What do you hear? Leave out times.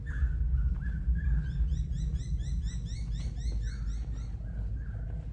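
Birds calling.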